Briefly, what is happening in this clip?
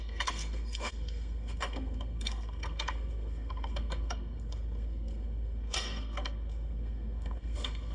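Scattered sharp metal clicks and clinks as a steel gear puller's jaws and screw are fitted around the crankshaft gear on an engine block, over a steady low hum.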